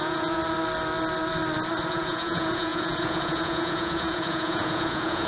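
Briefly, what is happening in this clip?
Brushless motors and propellers of a Vortex 250 FPV racing quadcopter in flight, heard close from its onboard camera.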